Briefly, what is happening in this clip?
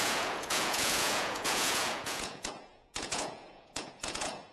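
Volley of shotgun fire from several hunters shooting at geese.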